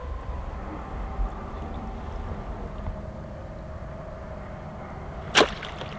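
A homemade frog spear thrown at a bullfrog in a shallow canal, landing with one short, sharp hit about five and a half seconds in, over a steady low rumble.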